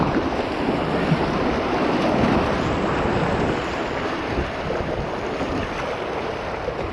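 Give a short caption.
Whitewater rushing and splashing around a kayak running a river rapid, a steady loud wash, with wind noise on the microphone.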